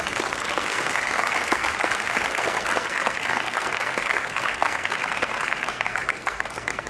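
Audience applauding, starting suddenly and thinning slightly near the end.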